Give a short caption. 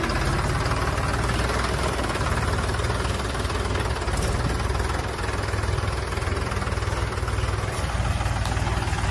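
Small engine of a homemade mini tractor running steadily as the tractor drives along.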